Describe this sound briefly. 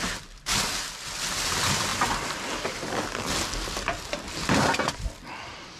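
Rubbish bags being dragged out and rummaged through: plastic crinkling and rustling throughout, with many short knocks and the clink of cans and glass bottles.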